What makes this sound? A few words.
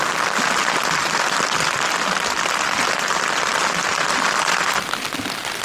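rain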